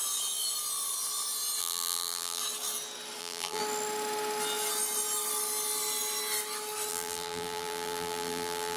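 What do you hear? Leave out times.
Evolution mitre saw cutting through a wooden board, stroke after stroke, over the steady hum of a Parkside PNTS 1400 W wet/dry vacuum connected to the saw's dust port as extraction.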